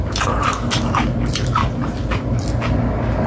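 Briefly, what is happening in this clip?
A person chewing crunchy snack food, with a run of faint, irregular crunches.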